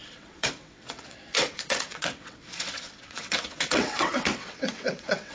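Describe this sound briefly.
Cardboard box being unpacked by hand: a quiet start.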